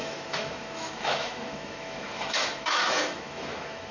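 A few short scrapes and soft knocks, the two loudest about two and a half and three seconds in: handling noise as a small dog is set onto the plastic pan of a pet scale.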